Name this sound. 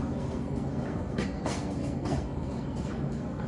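water tap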